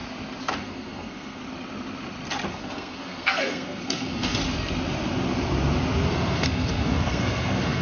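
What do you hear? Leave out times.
Refuse truck's diesel engine running.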